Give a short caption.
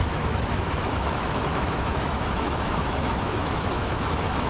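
Wind rushing past a moving car's open window and buffeting the microphone, over steady road noise.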